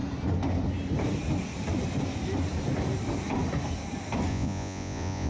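MEMU electric multiple unit departing, its coaches rolling past with a steady rumble and the wheels clacking over rail joints every second or so.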